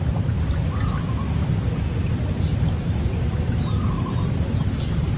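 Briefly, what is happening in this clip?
Insects droning steadily at a high pitch, the drone stepping up and down in loudness.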